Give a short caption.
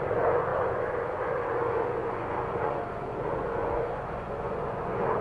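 A DB Class 442 Talent 2 electric multiple unit approaching from a distance.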